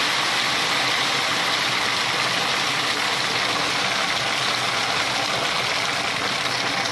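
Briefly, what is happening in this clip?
Walnut peeling machine running, fresh walnuts tumbling and scraping in its water-fed drum.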